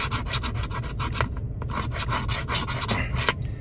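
A coin scraping the latex coating off a scratch-off lottery ticket in rapid back-and-forth strokes, with a brief pause about one and a half seconds in.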